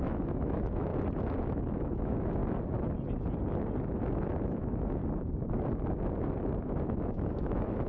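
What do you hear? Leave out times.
Wind buffeting the action camera's microphone: a steady, dense rumble that covers everything else.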